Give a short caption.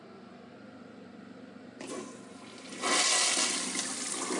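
Crane Hymount toilet flushing through its flushometer valve.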